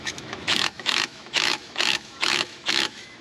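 Cordless impact wrench hammering in short bursts, about two or three a second, as the trigger is pulsed to drive in the 13 mm bolt that holds the A/C line to the receiver dryer.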